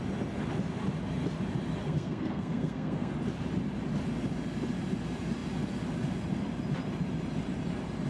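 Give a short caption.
TGM4 diesel-hydraulic shunting locomotive running as it hauls a freight train past, with the wagons rolling over the rails in a steady rumble.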